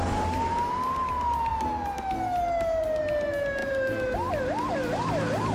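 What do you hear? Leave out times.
Ambulance siren wailing in a slow rise and fall.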